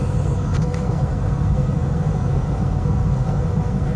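Steady low hum and faint hiss of a fan or blower running, with a brief faint scratch a little under a second in.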